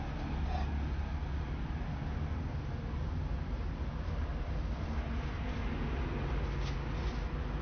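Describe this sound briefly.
Steady low rumble of street traffic.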